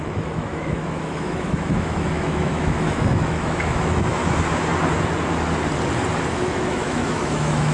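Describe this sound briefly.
Wind noise on the microphone over a steady low mechanical hum, such as a vehicle or machinery engine running.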